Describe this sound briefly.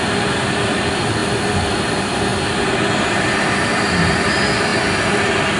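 LPKF ProtoMat S62 PCB milling machine running with a steady rushing noise while drilling the starting holes for the 2 mm end mill into a copper-clad board.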